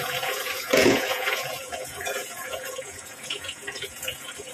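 A pot lid is set down with a single clank about a second in. After it, adobo sauce with chicken and eggs simmers softly in the open wok, bubbling and popping faintly as it reduces.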